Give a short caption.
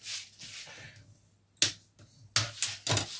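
Sheets of cardstock being handled and folded by hand: soft rustling.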